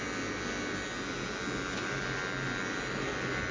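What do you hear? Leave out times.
Wahl hair clipper running with a steady electric buzz as it cuts a fade on short hair.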